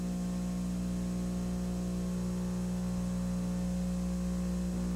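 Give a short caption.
Steady electrical mains hum: a low, constant buzz with many overtones and no other sound over it.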